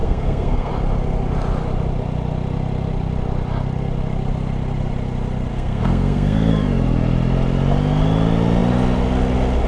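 Yamaha Tracer 9 GT's 890 cc inline three-cylinder engine under way, heard from a helmet camera over wind rush. The engine note holds steady, rises and falls briefly about five and a half seconds in, then climbs steadily before dropping sharply at the very end.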